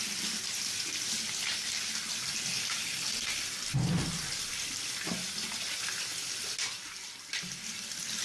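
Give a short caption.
Tap water running steadily and splashing onto a computer keyboard being rinsed in a sink, with a single louder knock late on.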